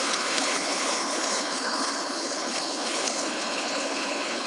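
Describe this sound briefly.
Air blower forcing air into a burning coal forge's firepot: a steady whir and rush of air over the fire, with a few sharp crackles.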